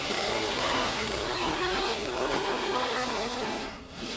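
Half-ton pickup truck engines in a demolition derby revving hard, their pitch rising and falling repeatedly as the trucks accelerate and back off.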